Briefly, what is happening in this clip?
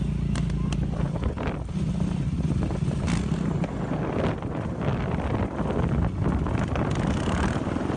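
Sport quad (ATV) engine running at a steady, held pitch through a long wheelie, with scattered knocks and clatter.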